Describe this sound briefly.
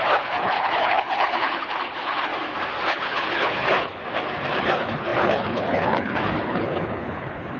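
Fighter jet engine noise from a flying display, a loud rushing roar that swells and fades as the jet passes, broken by abrupt changes where the recording is cut.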